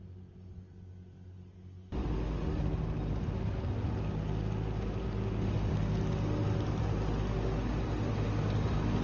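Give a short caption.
Tractor engine running steadily under load while it pulls a mower.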